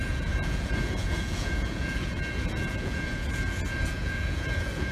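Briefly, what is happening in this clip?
Union Pacific coal train's cars rolling past a grade crossing: a steady low rumble from the wheels on the rails, with a steady high-pitched tone running over it.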